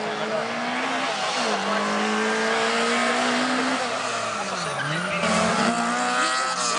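Peugeot 205 rally car's four-cylinder engine revving hard up through the gears, dropping sharply about four and a half seconds in as it brakes and downshifts for the hairpin, then revving hard again, with tyre squeal.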